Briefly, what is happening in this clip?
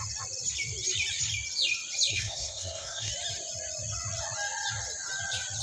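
Outdoor village ambience: small birds chirping repeatedly, with chickens and a rooster calling, over a steady high-pitched hiss.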